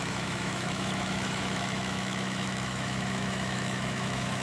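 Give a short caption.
Vintage farm tractor engine pulling a weight-transfer sled at a slow, steady pace, running evenly under load.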